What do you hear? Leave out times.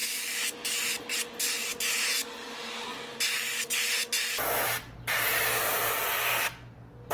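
Airbrush spraying paint in bursts of hissing air, some long and some quick short ones, over a low steady hum.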